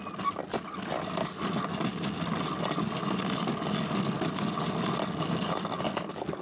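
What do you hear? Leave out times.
Bike rattling and clattering as it is ridden, many small knocks over a steady hum.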